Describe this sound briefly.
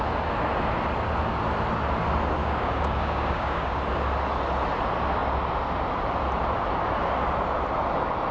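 Jet airliner engines.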